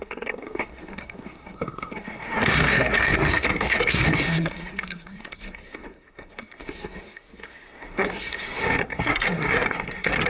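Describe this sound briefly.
Air rushing over the microphone of a camera mounted on a hang glider during a low glide over a meadow.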